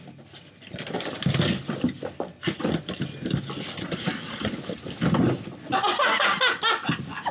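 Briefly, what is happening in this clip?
Boston Terrier biting and ripping a cardboard box: irregular crunching and tearing of cardboard.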